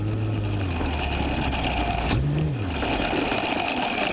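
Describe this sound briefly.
A scale radio-controlled Tiger Moth model's engine turning its propeller.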